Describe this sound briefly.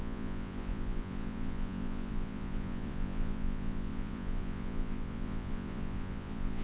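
Steady fan-like mechanical hum with a low drone and a faint steady tone, heard inside a parked car's cabin.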